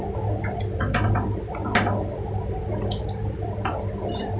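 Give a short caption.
A metal spatula stirring thick coconut-milk chicken curry in a pot, with irregular clicks and scrapes against the pot and wet squelching of the gravy, over a steady low hum.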